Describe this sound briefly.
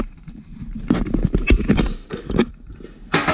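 Sharp clicks and knocks of an air-hose quick-disconnect coupler being handled as a tool is pulled out of it.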